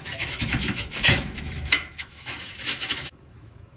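Sandpaper rubbed in short strokes against the terminal of a GE/Hotpoint dryer heating element where the purple wire burned, cleaning the connection for the wire repair. The rubbing stops about three seconds in.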